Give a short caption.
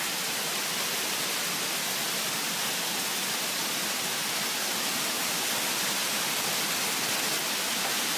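A heavy hailstorm: dense hail pelting pavement and parked cars in a steady, loud hiss.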